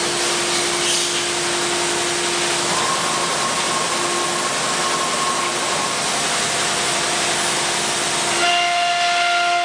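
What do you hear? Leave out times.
ATC CNC router running: its spindle gives a steady whine over a loud, even hiss.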